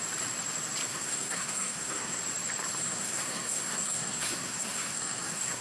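Outdoor ambience: a steady hiss with a constant high-pitched whine, broken by a few faint scattered ticks and taps.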